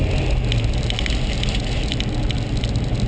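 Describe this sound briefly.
Car engine and road noise heard from inside the moving car's cabin.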